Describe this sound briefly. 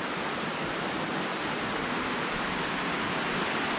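Steady hiss of rushing water from the waterfalls.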